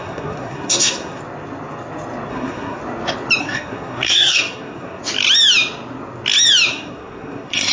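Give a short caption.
Small pet parrots calling: many short chirps and squawks.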